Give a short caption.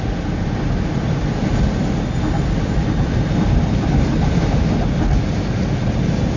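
Steady low rumble of tyre and engine noise heard inside a vehicle cruising at highway speed.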